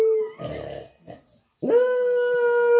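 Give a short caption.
Australian terrier howling three long howls, the first sliding slightly down in pitch and the next two held steady, the last the loudest. The dog is howling along to dogs heard on the TV.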